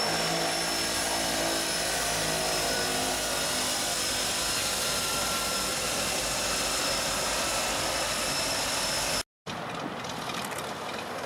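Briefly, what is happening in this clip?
Turbine engine of a de Havilland Canada DHC-3 Otter floatplane running at the dock.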